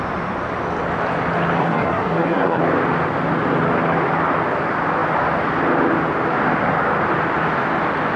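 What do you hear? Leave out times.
Propeller airplane's piston engine running, a steady drone with a low hum.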